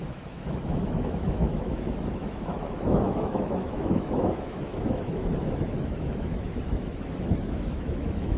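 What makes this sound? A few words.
thunderstorm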